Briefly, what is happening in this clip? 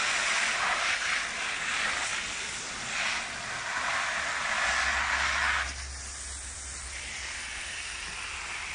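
Garden hose spray nozzle hissing as water sprays onto plant leaves and potting soil, swelling and dipping in uneven stretches.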